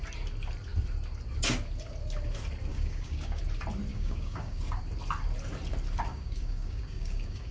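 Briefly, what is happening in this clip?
Black piglets feeding from a wet concrete floor, with wet smacking and slurping and many small irregular clicks.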